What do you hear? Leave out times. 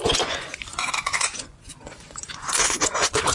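Close-miked chewing and crunching of spicy seafood, including a large prawn: a dense, wet crackle of bites and chews.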